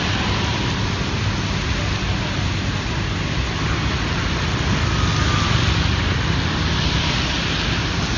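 Steady road traffic on a rain-wet city street: motor scooters and cars passing, with tyres hissing on the wet asphalt.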